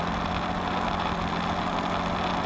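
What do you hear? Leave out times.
Allis-Chalmers WD45 diesel tractor engine running steadily under the seat.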